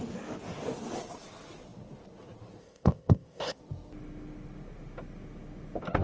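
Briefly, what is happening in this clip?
Clicks and taps on the cabin trim of a Genesis G90.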